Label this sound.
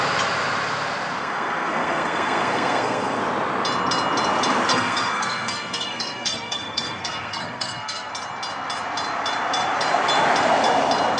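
crossing bell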